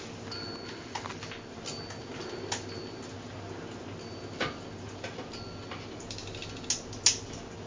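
Scattered soft clicks and taps, a second or two apart, from an African grey parrot clambering along a thick rope perch, hanging upside down and then righting itself; a sharper pair of clicks comes near the end.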